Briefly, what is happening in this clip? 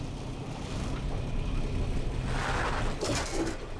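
Toyota FJ Cruiser's 4.0-litre V6 running at low crawling speed as the truck climbs over concrete culverts and rocks.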